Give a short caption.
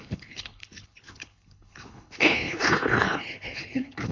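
A cat growling low and steadily while it holds food in its mouth.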